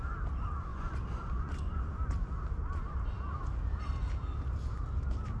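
Crows cawing over and over, many short arching calls overlapping, above a low steady rumble.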